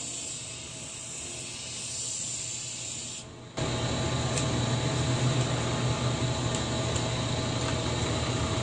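A steady hiss, then an abrupt change about three and a half seconds in to the louder, steady hum of an electric motor running on the sharpening bench.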